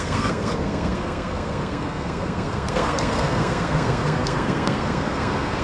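Steady rushing of a fast-flowing river, with a few faint clicks partway through.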